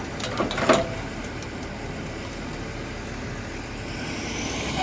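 Aljon 580 car crusher's engine and hydraulics running steadily, with a few sharp metal clanks about a second in as its grapple handles a scrapped car.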